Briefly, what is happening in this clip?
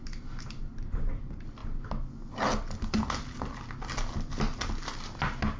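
Hands unwrapping and opening a trading card box: plastic wrapper crinkling and tearing amid handling noise.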